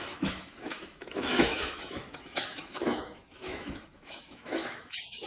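Close-miked eating sounds: noodles slurped and food chewed in a run of irregular short wet smacks, loudest about one and a half seconds in.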